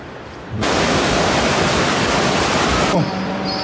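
A steady, even rushing hiss that starts abruptly about a second in and cuts off abruptly just after three seconds.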